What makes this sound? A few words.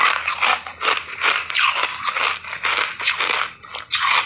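ice chewing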